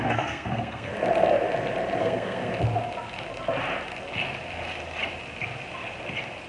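Creamy spaghetti sizzling softly in a hot nonstick frying pan while it is stirred and tossed with a spatula and then a fork, with a few light clicks and scrapes of the utensils against the pan.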